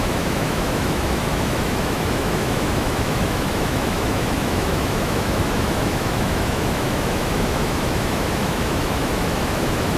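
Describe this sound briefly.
A steady, even rushing hiss that spreads across low and high pitches alike, with no changes in level and no distinct events.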